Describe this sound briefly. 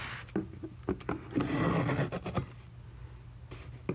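Cardboard box and its packaging being handled.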